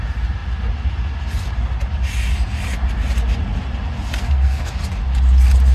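Paper rustling with faint scattered taps as a small handmade paper booklet is handled, over a steady low hum that gets louder near the end.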